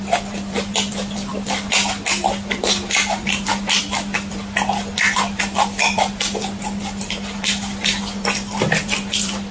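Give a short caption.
Close-miked biting and chewing of sauce-glazed fried chicken: wet, sticky mouth clicks and smacks at an irregular pace, a few much louder than the rest. A steady low hum runs underneath.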